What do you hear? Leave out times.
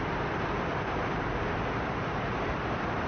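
Steady cabin noise of an Airbus A320-232 in flight: an even rush of airflow mixed with the sound of its IAE V2500 turbofan engines.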